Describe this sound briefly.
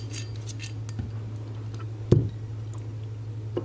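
Small metal parts and a hand tool clicking, clinking and scraping as a Glock slide's rear cover plate is taken off and a custom slide plate fitted.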